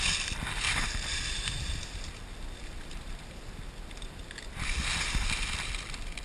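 Dry fallen leaves crunching and rustling under a person lying prone and shifting position, in a few short bursts: at the start, just over half a second in, and for about a second and a half from four and a half seconds in.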